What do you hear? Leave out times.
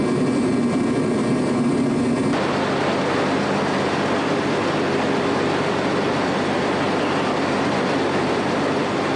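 Steady mechanical running noise of a machine, changing abruptly several times.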